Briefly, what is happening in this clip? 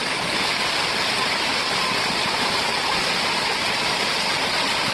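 A small waterfall and creek rushing over rocks: a steady, even rush of falling water.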